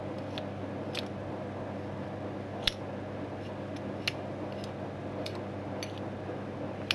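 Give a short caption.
A dozen or so sharp metal clicks at irregular intervals from a 1950s door handle's spring-loaded mechanism being worked by hand.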